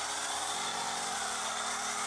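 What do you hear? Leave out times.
Car-washing power equipment running steadily with a loud rushing hiss and a motor hum that shifts pitch in small steps.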